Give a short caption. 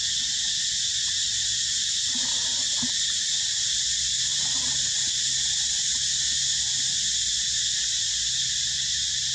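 A steady high-pitched drone with faint, short animal calls now and then.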